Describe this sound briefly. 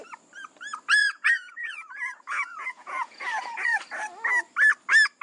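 Young puppies whimpering and crying.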